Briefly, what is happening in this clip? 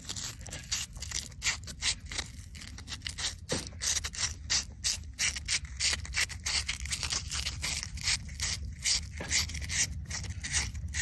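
Scraping and rubbing on a small metal motorcycle fuel valve body as it is cleaned by hand.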